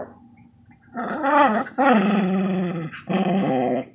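A small dog growling: a brief growl at the start, then three long, wavering growls of about a second each.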